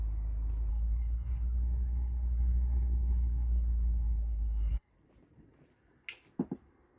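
A low, steady rumble that cuts off suddenly about four and a half seconds in, followed by a few sharp clicks and knocks from hands working in a plastic bowl of flour and salt water.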